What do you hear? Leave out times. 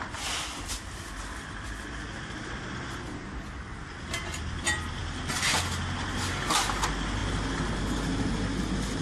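Street traffic noise with many short, sharp clicks and knocks scattered through it.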